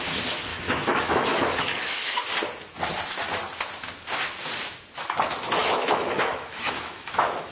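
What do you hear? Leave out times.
Thin sheet-metal absorber plate being slid and flexed into place beneath copper tubing on foil-faced insulation board: irregular scraping and wobbling of the sheet, with knocks.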